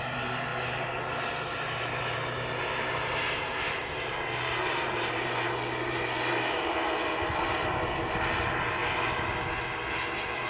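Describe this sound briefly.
The four RCV 90 SP four-stroke engines of a large-scale radio-controlled B-17 Flying Fortress model run in flight with their propellers, a blend of several engine tones drifting slightly in pitch.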